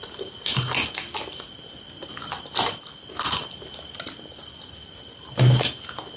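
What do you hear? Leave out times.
Close-up biting and chewing of fried chicken legs: a few short, separate crunches and mouth clicks.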